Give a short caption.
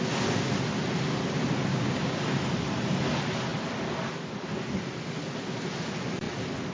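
Rough open sea.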